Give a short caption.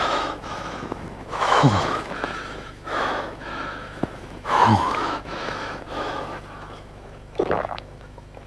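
A man breathing heavily and sighing.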